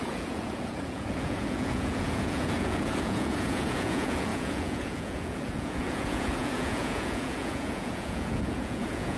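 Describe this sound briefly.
Sea waves washing in around the concrete tetrapods of a breakwater, with wind on the microphone. The wash swells and eases in slow surges.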